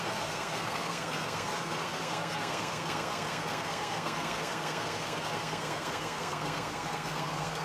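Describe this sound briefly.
Industrial paper-converting machine running steadily at production speed.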